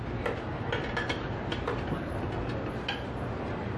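A metal utensil clinking against a small stainless steel pot as it is worked: several sharp, irregular knocks in the first two seconds and one more about three seconds in, over a steady background hum.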